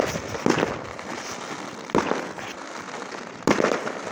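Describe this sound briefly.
Aerial fireworks bursting: a string of sharp bangs at irregular intervals, several coming in quick clusters of two or three, each trailing off briefly.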